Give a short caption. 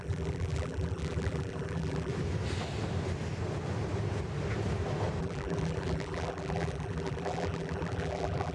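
Freight train of tank cars rolling past at close range, wheels and couplers rumbling and clacking on the rails.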